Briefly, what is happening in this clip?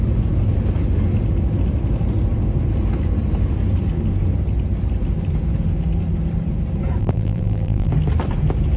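Passenger jet's cabin during the takeoff roll: a loud, steady low rumble of the jet engines at takeoff thrust and the wheels running over the runway, with a few faint clicks and rattles.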